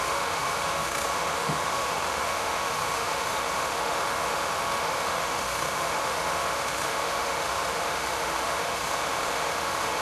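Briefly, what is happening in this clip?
Small gas engine of a hydraulic log splitter running steadily throughout.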